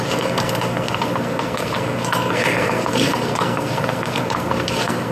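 A spoon stirring custard powder into water in a small plastic cup, making faint, irregular light clicks and scrapes against the cup as the paste is worked smooth.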